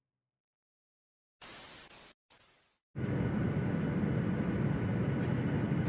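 Dead silence, then two short bursts of hiss, then from about three seconds in a loud, steady low rumble of travel noise heard from inside a moving vehicle.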